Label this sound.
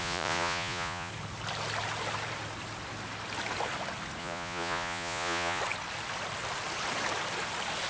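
sea waves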